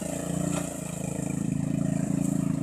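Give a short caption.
Riding lawn mower engine running steadily under load as the mower drives through mud, its speed dipping and rising a little.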